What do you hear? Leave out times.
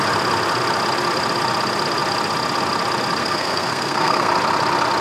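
A heavy machine engine running steadily with a high whine.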